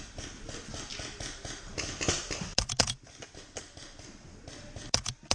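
Paintball markers firing: a steady patter of faint pops, then a quick string of sharp shots about two and a half seconds in and another rapid string near the end.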